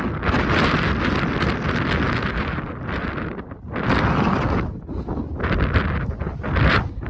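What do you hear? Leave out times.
Strong, gusty wind buffeting the microphone, a rushing noise that swells and drops with a few brief lulls.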